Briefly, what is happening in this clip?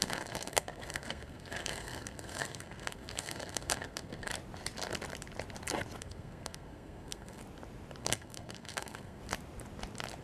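Plastic Kit Kat wrapper crinkled and squeezed between the fingers close to the microphone, in quick, irregular crackles.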